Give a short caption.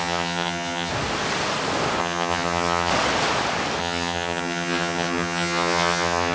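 Ocean surf surging and breaking over boulders on a rocky shore, swelling and easing in waves.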